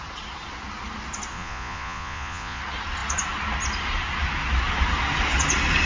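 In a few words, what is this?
bird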